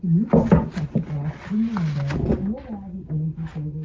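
A muffled, voice-like sound plays from inside a simulated wall section, heard through rock wool, silicone and two layers of drywall. About half a second in come a few sharp knocks as the top drywall sheet is set down and pressed onto the frame.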